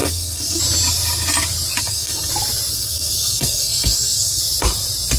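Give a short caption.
Steady high chirring of insects.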